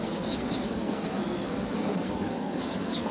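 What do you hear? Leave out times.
Dry-season bush ambience: a steady high insect drone.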